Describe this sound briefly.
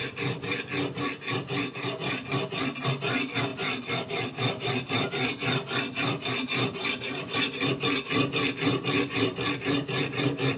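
Whetstone on a guided-rod sharpening system scraping back and forth along the steel edge of a chef's knife in quick, even strokes.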